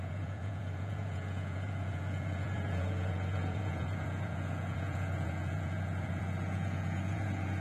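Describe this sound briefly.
Rice combine harvester engine running with a steady low hum, loud and close. It cuts abruptly to a quieter, more distant engine with a few knocks.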